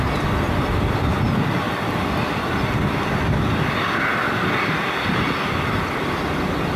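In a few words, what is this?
jet engine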